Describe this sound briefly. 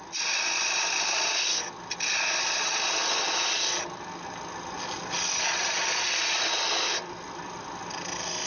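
Wood lathe running.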